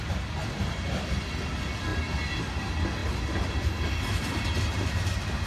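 Freight train cars rolling past close by: a steady rumble of steel wheels on the rails.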